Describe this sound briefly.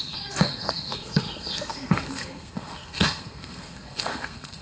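A soccer ball being juggled with the outside of the foot, each touch a sharp kick.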